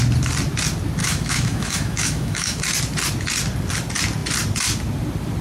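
Plastic 3x3 Rubik's-style speed cube clicking as its layers are turned quickly through a repeated move sequence: an uneven run of sharp clicks, about three a second, the loudest just before they stop about four and a half seconds in.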